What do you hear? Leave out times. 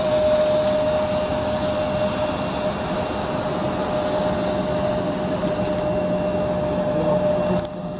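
Alitalia CityLiner Embraer E170's General Electric CF34-8E turbofans whining steadily at taxi power, with a strong steady tone over a rushing hiss.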